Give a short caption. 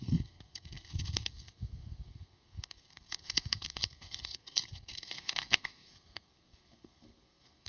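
Hands handling a toy brick set's packaging: crinkling and rustling of plastic and a paper instruction sheet in irregular bursts, with sharp clicks of small plastic bricks and the plastic capsule. Low rumbles of handling come and go.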